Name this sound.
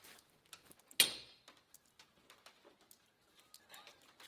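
footsteps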